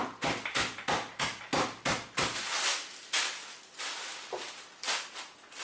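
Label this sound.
rolling pin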